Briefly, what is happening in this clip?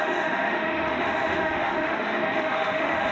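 Marine travel lift's engine and hydraulic hoist running steadily while lifting a sailboat in its slings.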